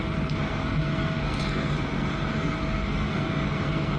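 Steady mechanical hum and hiss of room machinery, with a thin, even tone held above it.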